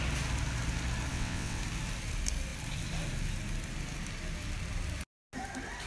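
Steady low rumble of background noise at a street food griddle, with a brief total dropout about five seconds in and a few light clicks after it.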